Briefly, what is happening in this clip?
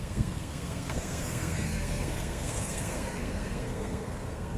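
Wind rushing over the microphone of a camera on a moving bicycle, over steady road-traffic noise.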